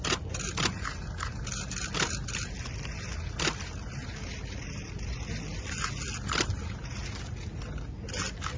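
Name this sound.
camera shutter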